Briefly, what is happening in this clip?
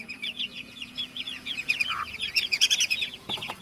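Caged birds calling: rapid, high chirps, many overlapping.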